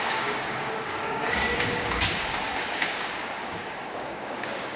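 Ice hockey play on the rink: skates scraping the ice under a steady noisy background, with a few sharp clacks of sticks, puck and players against the boards.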